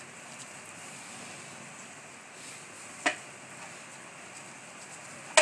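Two sharp taps, the second louder, as gloved hands set rounds of rolled dough onto a plastic tray on a stone counter, over a steady hiss.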